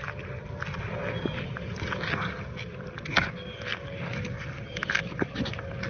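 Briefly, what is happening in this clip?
A hand digging in mud among dry grass and stems: irregular scraping and crackling, with a few sharper snaps.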